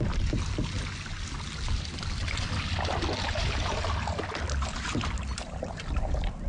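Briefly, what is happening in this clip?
Low wind rumble and water around a fishing kayak, with scattered sharp clicks from the rod and reel.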